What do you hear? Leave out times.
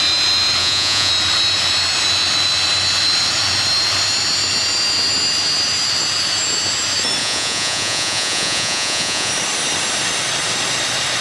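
Rolls-Royce Avon Mk 1 axial-flow turbojet running: a steady jet roar topped by a high compressor whine.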